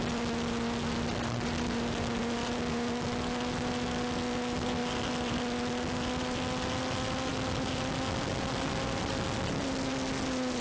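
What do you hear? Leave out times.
Electric RC model Tucano's motor and propeller whining steadily, heard from on board the plane over heavy wind rush.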